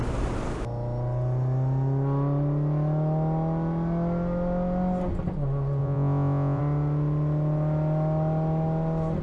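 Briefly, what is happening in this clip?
2015 Subaru WRX's turbocharged 2.0-litre flat-four, breathing through a newly fitted catted TurboXS J-pipe, heard inside the cabin as the car pulls away.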